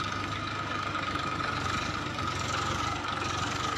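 Massey Ferguson 1035 DI tractor's three-cylinder diesel engine running steadily, with a constant high whine over the engine note.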